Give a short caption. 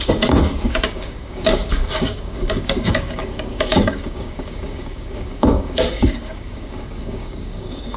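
Hand screwdriver driving screws into a plastic electric hook-up socket housing.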